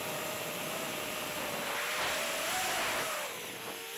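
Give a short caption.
FPV quadcopter's brushless motors and propellers whining, the pitch rising and falling with the throttle over a rush of air.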